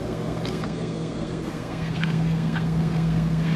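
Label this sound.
machine hum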